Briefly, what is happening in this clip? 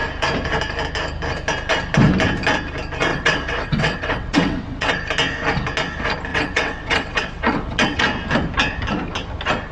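Ratchet wrench clicking rapidly and steadily as a stainless steel post is tightened at its threaded base into an aluminium floor.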